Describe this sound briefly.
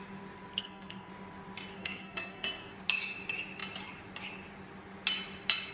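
Metal spoon clinking and scraping against a ceramic plate while eating.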